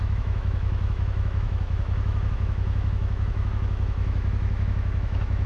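Yamaha Ténéré 700's 689 cc parallel-twin engine running steadily, with a low, even exhaust beat.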